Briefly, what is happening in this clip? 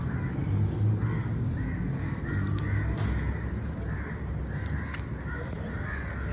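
Harsh animal calls, many short ones overlapping in an irregular chatter, going on throughout over a steady low rumble.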